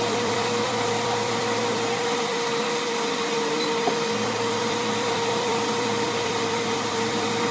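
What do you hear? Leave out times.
Shop vacuum running steadily beside a small CNC milling machine as it cuts with a quarter-inch end mill. A steady whine sits over the vacuum's rush, and a lower hum switches on and off several times as the machine moves.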